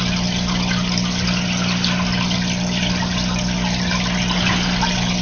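Aquarium water trickling and air bubbles rising, with small drips and a steady low hum underneath.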